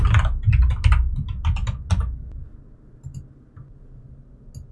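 Typing on a computer keyboard: a quick run of keystrokes for about two seconds, then only a few faint clicks.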